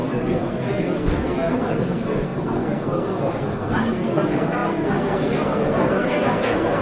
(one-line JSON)
{"title": "essen, lichtburg theatre", "date": "2011-06-08 23:39:00", "description": "Im Foyer des traditionellem Kinos, welches in diesem Moment gefüllt ist mit Besuchern, die an einer Photo Wettbewerbs Vernissage teilnehmen.\nInside the foyer of the traditional cinema. Here crowded with visitors of a photo contest vernissage.\nProjekt - Stadtklang//: Hörorte - topographic field recordings and social ambiences", "latitude": "51.45", "longitude": "7.01", "altitude": "87", "timezone": "Europe/Berlin"}